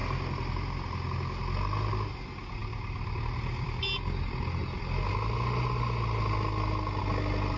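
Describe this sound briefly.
JCB 3DX backhoe loader's diesel engine running close by under digging load.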